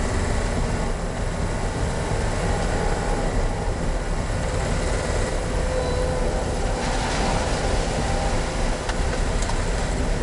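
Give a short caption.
Steady rumble of a vehicle driving slowly over a rough, muddy lane, as heard from inside the cabin: engine, tyres and body noise mixed into one constant drone.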